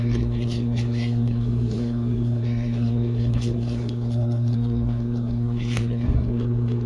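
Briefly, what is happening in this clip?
Sculpting tools scratching and scraping on Sculpey polymer clay in small, irregular strokes, over a steady low hum.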